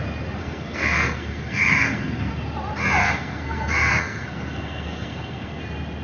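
Crow cawing: two pairs of harsh caws about a second apart, then a single caw near the end, over a faint steady background hum.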